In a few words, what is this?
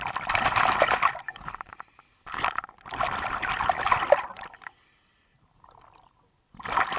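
scuba bubbles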